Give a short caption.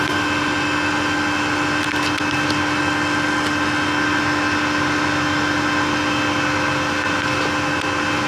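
Steady hum of a Vevor 210A TIG welder's cooling fan running while the machine is switched on, with a few light clicks now and then.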